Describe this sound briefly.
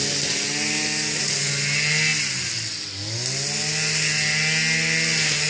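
String trimmer (strimmer) engine running at a high steady speed, its pitch dipping briefly and picking back up several times.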